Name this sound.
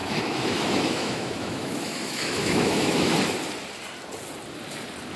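ocean waves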